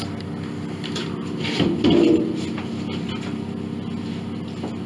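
A single loud knock about two seconds in, with a short ringing after it, over a steady low hum.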